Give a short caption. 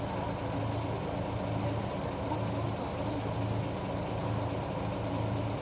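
City route bus's diesel engine running steadily, heard from on board, with a low hum that pulses gently and holds the same pitch throughout.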